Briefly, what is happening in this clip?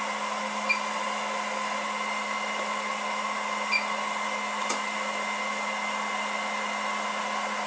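Mobile BGA rework station running with its heater blower and cooling fan on, making a steady hair-dryer-like blowing with a constant low hum.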